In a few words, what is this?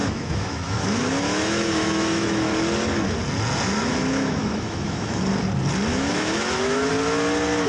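car engine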